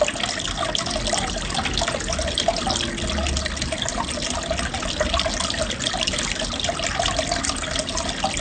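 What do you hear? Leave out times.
Steady trickling and bubbling of aquarium water circulating, with fine splashing throughout.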